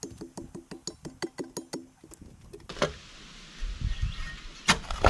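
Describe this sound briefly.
Hand tamping bar packing soil around a freshly set log gatepost: a series of separate heavy thumps and scrapes into the dirt.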